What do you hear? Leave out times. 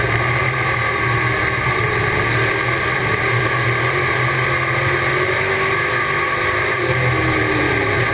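Dirt track race car's engine heard on board at racing speed, loud and continuous.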